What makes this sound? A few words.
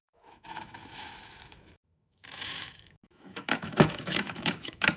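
wax beads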